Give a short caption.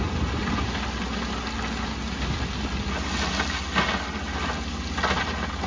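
Heavy earthmoving machine's diesel engine running steadily.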